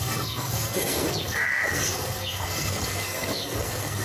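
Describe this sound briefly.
Cattle and a buffalo munching fodder at a feed trough.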